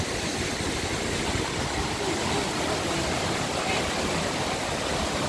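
A waterfall and its creek rushing: a steady, even roar of falling and running water.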